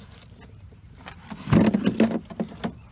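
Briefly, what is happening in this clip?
A load of compost dumped from a container into a wire potato tower.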